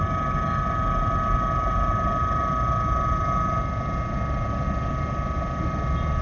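Electric motor and hydraulic pump of a post-tensioning power pack running steadily, with a constant high whine over a low hum, while pumping oil to build stressing pressure in the jack. It eases off slightly about four seconds in.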